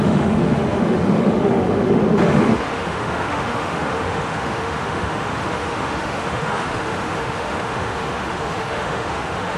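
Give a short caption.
Outdoor street ambience with a steady traffic hum and faint voices.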